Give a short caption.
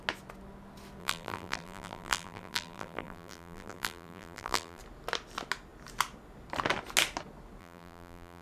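Kitchen handling sounds.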